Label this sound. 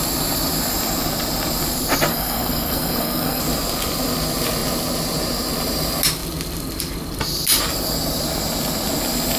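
culinary torch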